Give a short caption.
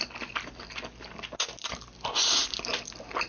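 Close-up eating sounds of thick, cheese-sauced mi goreng noodles being slurped and chewed: steady wet clicking and smacking, with a few louder bursts spread through.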